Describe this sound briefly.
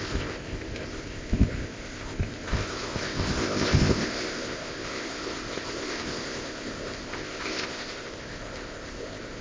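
Steady rush of fast-flowing water from a dam's tailrace release, with wind buffeting the microphone.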